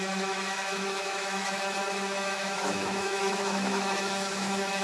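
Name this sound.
orbital sander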